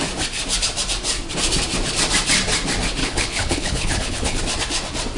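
Paintbrush scrubbing acrylic paint onto a canvas in rapid back-and-forth strokes, a dry scratchy rubbing, as a background layer is worked in.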